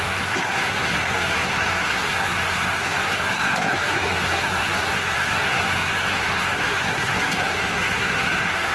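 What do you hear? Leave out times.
Escorts Powertrac 4455 tractor's diesel engine running, powering the loader backhoe.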